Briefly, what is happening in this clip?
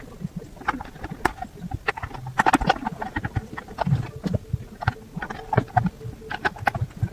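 Small plastic 3D puzzleball pieces clicking and tapping irregularly as they are handled and pressed into place on the ball.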